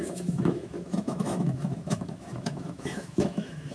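Light handling sounds of a cardboard shipping box being opened: scattered soft taps, scrapes and rustles, with a couple of sharper knocks near the end.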